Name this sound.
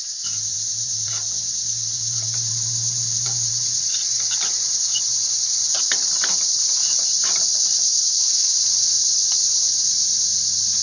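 fork on skillet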